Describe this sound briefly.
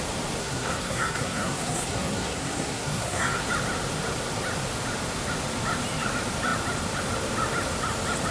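Birds calling off and on over a steady outdoor hiss.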